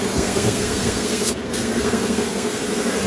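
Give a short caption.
Air spray gun hissing as paint is sprayed.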